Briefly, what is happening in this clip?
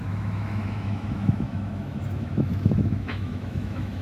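Steady low hum of a car's engine and tyres heard from inside the cabin while driving on a concrete road.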